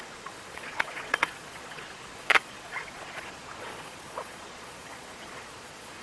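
A few scattered light clicks and knocks, two close together a little over a second in and the sharpest about two and a half seconds in, over a faint steady hiss.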